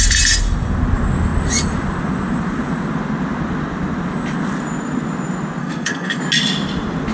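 A barbell dropped from overhead bouncing and rattling on rubber flooring, settling within the first half-second, over steady street traffic noise. A few light metallic clinks come about five and a half seconds in.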